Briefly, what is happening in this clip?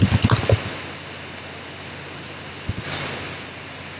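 Computer keyboard typing.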